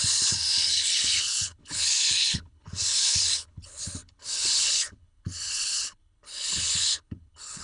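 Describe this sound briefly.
Barn owl nestlings giving their hissing, snore-like begging calls.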